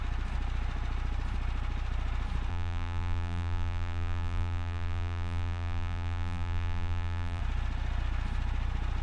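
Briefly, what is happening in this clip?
Woodland Mills HM126 band sawmill's small gas engine running steadily at an even pitch.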